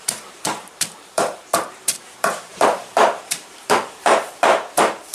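Pestle pounding in a mortar with steady, even strikes, about three a second, crushing garlic, coriander and ginger into a marinade paste.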